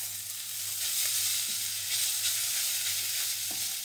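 Shredded chicken sizzling in a little fat in a stainless steel saucepan while a wooden spoon stirs it, with a few light knocks and scrapes of the spoon against the pan. A steady low hum runs underneath.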